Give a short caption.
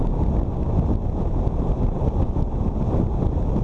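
Motorcycle riding at steady speed, heard as a loud, steady rush of wind buffeting the microphone, with the bike's engine and road noise underneath.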